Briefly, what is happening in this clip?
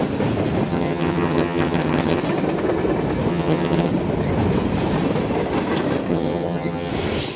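Freight cars of a mixed freight train rolling past at close range: a steady loud rumble with wheels clattering over the rail joints.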